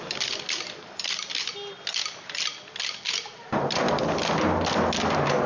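Wooden sticks knocking in an uneven beat, about three sharp knocks a second. About three and a half seconds in, a louder, fuller sound with a low steady hum comes in suddenly, and the knocking carries on over it.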